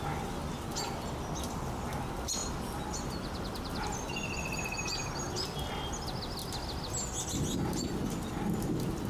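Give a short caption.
Birds chirping and trilling over a steady hiss.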